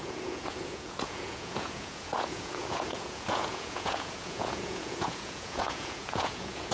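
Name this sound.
footsteps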